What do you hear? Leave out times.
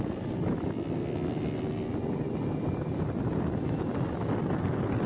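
Kawasaki Ninja 400's parallel-twin engine running hard at track speed, its pitch rising and falling with the throttle, under heavy wind noise on the microphone.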